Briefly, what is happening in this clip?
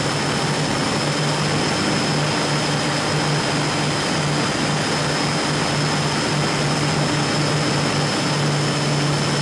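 Twin Scania 12-litre six-cylinder diesel engines of a fast motorboat running steadily, a low drone mixed with a broad rushing noise and a thin steady high whine above it.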